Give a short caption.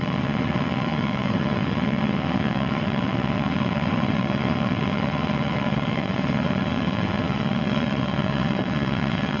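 Sabre by John Deere lawn tractor's V-twin engine running steadily.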